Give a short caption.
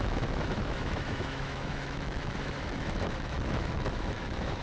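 BMW K1200R Sport's inline-four engine running on the road, half buried under heavy wind noise on the microphone.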